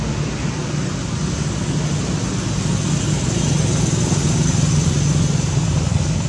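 Steady low rumble of a motor vehicle on a nearby road, growing a little louder around the middle as it passes.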